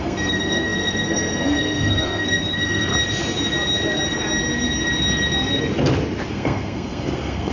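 Door-closing warning on a Greater Anglia class 321 electric train: one steady high tone for about five and a half seconds, then the sliding doors shut with a loud thud, followed by two lighter knocks.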